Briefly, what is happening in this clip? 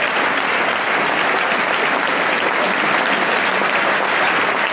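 Theatre audience applauding: sustained, dense clapping at an even level throughout.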